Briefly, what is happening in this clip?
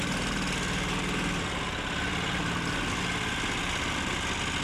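Vehicle engine running steadily under way, with a constant hum and slight shifts in pitch.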